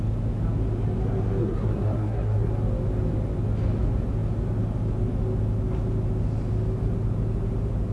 Berlin: Vermessungspunkt Friedel- / Pflügerstraße - Klangvermessung Kreuzkölln ::: 20.08.2010 ::: 01:31